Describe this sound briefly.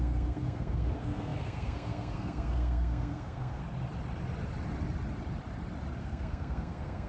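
Road traffic on a busy town street: cars driving past close by.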